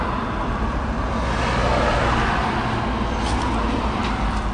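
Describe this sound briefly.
A John Deere 6140M tractor's 4.5-litre four-cylinder diesel engine idling steadily, with a low, even hum.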